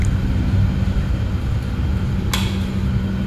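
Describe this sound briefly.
Central air conditioning running: a steady low hum that slowly fades, with a few sharp knocks.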